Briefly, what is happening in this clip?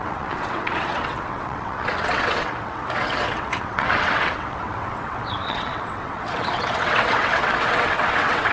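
Small electric drive motors of a homemade radio-controlled amphibious toy boat with wheels, running as it moves through shallow water.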